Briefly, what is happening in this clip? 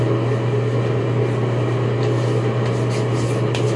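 Hands rubbing hair product together and working it through hair.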